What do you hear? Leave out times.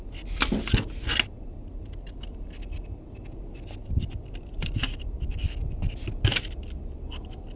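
Handling noises from taking apart a plastic Bluetooth speaker: scattered clicks, knocks and rubbing of the plastic housing, its parts and wires.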